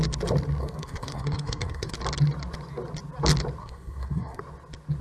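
Sea water rushing and splashing along an outrigger canoe's hull as the crew paddles, with a low rumble, rapid clicking and rattling, and one loud splash about three and a half seconds in.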